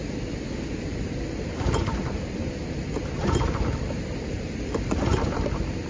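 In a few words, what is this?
recoil starter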